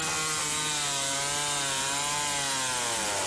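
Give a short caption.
Small two-stroke engine of a petrol stand-up scooter held at high revs while its rear wheel spins against the asphalt in a burnout. The sound is very loud.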